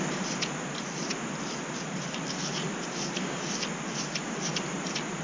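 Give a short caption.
Scratching and scraping at a scalp to lift seborrheic dermatitis flakes: irregular small ticks and scrapes.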